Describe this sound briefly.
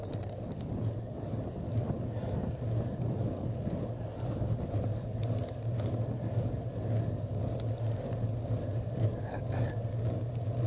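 Wind rushing over the microphone of a handlebar-mounted camera on a moving bicycle, mixed with the cyclocross bike's tyres rolling on wet tarmac and occasional small clicks.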